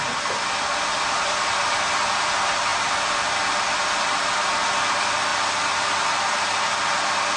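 Steady rushing, fan-like noise from the Colchester lathe's inverter drives, running on while the spindle and chuck come to rest.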